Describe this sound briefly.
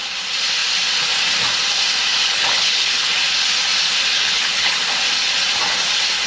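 Steady loud hiss of steam escaping from the cylinder drain cocks of BR Standard Class 7 Pacific No. 70000 Britannia, a steam locomotive standing at the platform.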